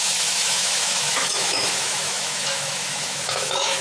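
Dry red wine sizzling as it hits a hot pan of browned butter-flour roux and fried mushrooms, a steady hiss that slowly dies down. From about three and a half seconds in, a wooden spoon scrapes and clacks against the metal pan as the sauce is stirred.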